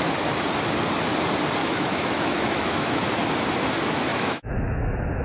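Waterfall rushing, a steady full hiss of falling water. About four and a half seconds in it cuts abruptly to a muffled, duller rush of water with a heavy low rumble.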